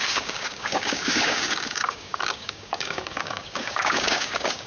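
Irregular crackling and splashing of a wet plastic mat as a large catfish is gripped by the mouth and handled on it, dying down near the end.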